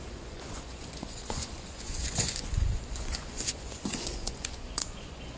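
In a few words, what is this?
leaf litter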